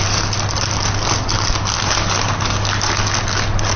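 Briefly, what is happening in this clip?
Plastic poly mailer bag crinkling and rustling as it is cut open with scissors and handled, with a few sharper, louder crackles.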